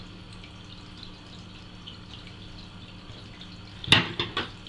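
Steady faint trickling and dripping of water. About four seconds in comes a short clatter of three sharp clicks.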